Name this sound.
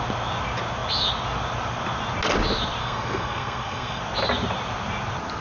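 door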